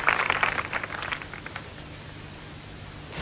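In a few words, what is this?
radio static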